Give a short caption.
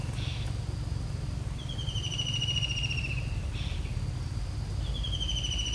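Birdsong.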